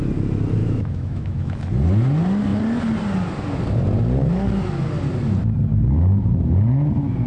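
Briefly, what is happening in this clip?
Sports cars' engines as they pull away one after another at low speed, Mazda MX-5 roadsters among them.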